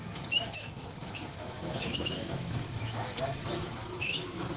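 Water splashing and sloshing in a plastic basin as a hand scrubs small figurines under the water, with about five short, sharp splashes.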